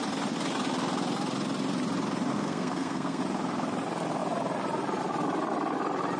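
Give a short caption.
Motor vehicle engines running steadily.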